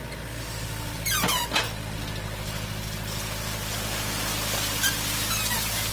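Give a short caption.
Compact crawler excavator's diesel engine running steadily while it digs in wet mud.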